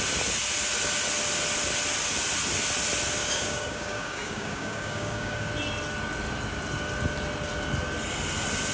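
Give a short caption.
Ryko Pulse automatic car wash gantry running over a car: steady hiss of water jets with a faint machine whine underneath.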